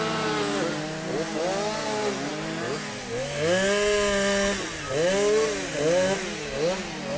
Stadtpark, Vienna, Austria - Chainsaw Competition, Vienna
Chainsawing competition in Vienna.
Soundman OKMII binaural microphones with Edirol R09
Bezirk Wien, Wien, Österreich, 10 September 2006, 11:50